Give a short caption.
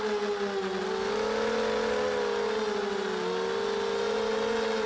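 Mini X260 quadcopter's brushless motors and Gemfan 5030 props whining steadily in flight, close up from the camera on the frame.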